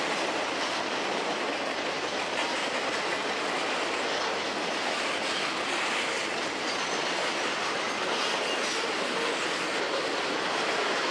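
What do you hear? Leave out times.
Freight cars (boxcars, tank cars and covered hoppers) rolling past at steady speed: a continuous rumble of steel wheels on the rails with the clickety-clack of wheels over rail joints.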